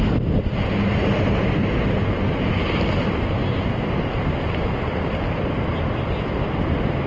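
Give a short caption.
Steady wind noise buffeting the microphone of a camera on a moving bicycle, a loud rumble without a break.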